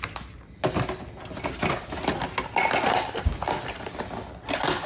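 Cardboard packaging being handled as an inner box is lifted out of a retail box: rustling and scraping with a run of small taps and clicks. The sharpest clicks come about two and a half seconds in and again near the end.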